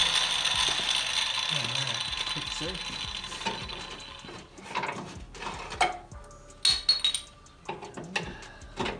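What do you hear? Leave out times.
Handheld angle grinder grinding steel inside a car's front spring pocket, trimming along the weld, running steadily under load.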